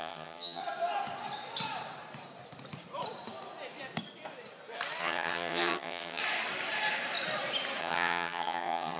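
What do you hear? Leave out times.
Basketball game in a large, echoing gym: the ball bouncing on the hardwood court amid overlapping shouts and chatter from players and the crowd.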